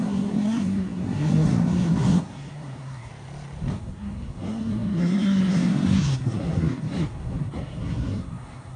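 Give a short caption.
Yamaha sport quad engines revving hard, the pitch climbing and dropping back again and again as the riders work the throttle and shift gears.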